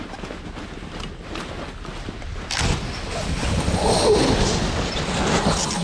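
Wind on the microphone and the rustle of a collapsing paraglider wing and its lines, with a sharp knock about two and a half seconds in.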